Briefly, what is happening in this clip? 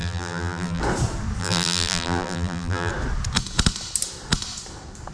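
Three sharp shots from an HPA-powered airsoft gun.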